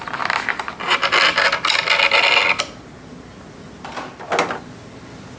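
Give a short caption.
Clear rigid plastic display cover of a Funko Mini Moments set being handled and pulled off.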